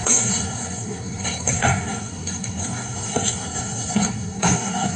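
Steel spoon stirring pieces of jaggery into milk in a stainless steel bowl, with a few quiet scrapes and clinks of metal on metal, the loudest just after the start.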